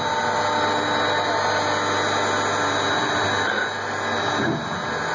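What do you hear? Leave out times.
CNC foam router machining a foam block: the spindle runs with a steady whine and cutting noise, while the axis drive motors whine up and down in pitch as the head speeds up and slows down between moves.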